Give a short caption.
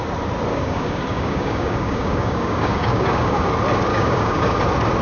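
Two DE10 diesel locomotives running double-headed, their engines droning as they cross a steel railway bridge and growing louder as they approach.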